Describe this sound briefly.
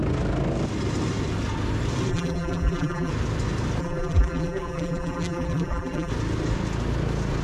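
Large wood chipper's engine running under load while it pulls in and chips oak limbs.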